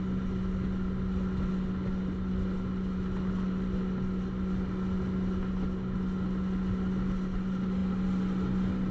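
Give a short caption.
Jetski engine running at a steady high speed with a constant pitch, over a rush of wind and water.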